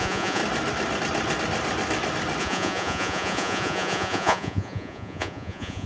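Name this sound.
sewing machine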